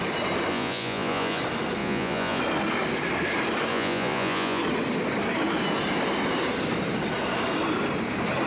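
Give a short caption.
Long freight train of empty steel-carrying flat wagons running steadily past close by: steel wheels clicking over the rails, with a faint high wheel squeal.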